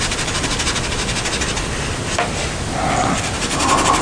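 Pencil scratching faintly on drawing paper in short shading strokes, with a small tap about two and a half seconds in.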